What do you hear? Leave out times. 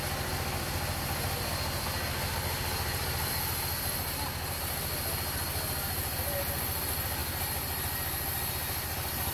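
Belt-driven sawmill saw and its engine running steadily under load as it rips a log slab into boards: a constant mechanical drone with saw noise over it, without a pause.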